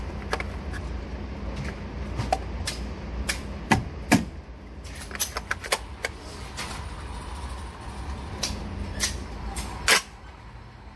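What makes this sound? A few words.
shotgun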